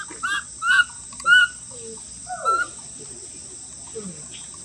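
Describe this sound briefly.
Short high chirping calls in quick runs of four to six, repeated several times, over a steady high insect hum.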